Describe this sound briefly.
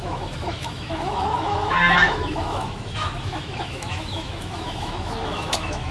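Chickens clucking.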